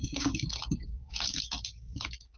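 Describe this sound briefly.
Adhesive graphite film being peeled off a phone's batteries.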